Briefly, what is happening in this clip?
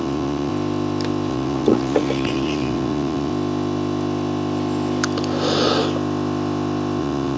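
Hot-air rework station blower running steadily with a many-toned hum, blowing air onto the circuit board.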